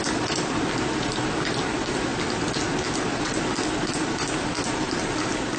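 Cat chewing a banana: faint, irregular small wet clicks from its mouth, several a second, over a steady low background hum.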